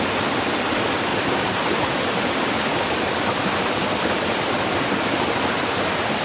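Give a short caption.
Steady rush of river rapids pouring over rocks.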